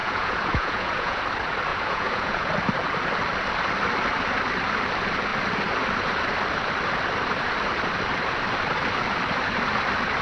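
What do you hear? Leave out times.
A faint hiss and low hum.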